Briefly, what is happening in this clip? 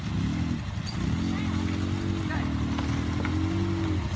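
ATV (quad) engines idling steadily, with the throttle opened several times so the engine note rises and falls.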